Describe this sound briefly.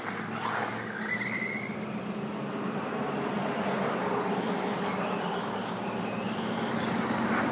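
Traxxas Slash 4x4 RC short-course truck running laps, its Castle Creations Mamba Max Pro brushless motor whining up and down in pitch with the throttle over drivetrain and tyre noise.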